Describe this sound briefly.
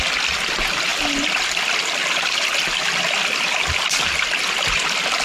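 Water trickling and running steadily through a beaver dam into a small forest stream.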